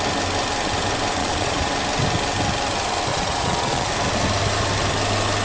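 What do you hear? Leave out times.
Subaru Impreza S-GT (GH8) turbocharged EJ20 2.0-litre flat-four idling steadily.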